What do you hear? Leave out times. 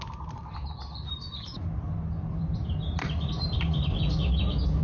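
Birds chirping on and off in the background over quiet hand-tool work.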